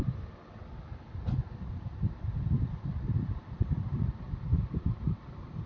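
Handling noise on a camera microphone: irregular low bumps and rubbing as the camera is moved about close over the cloth.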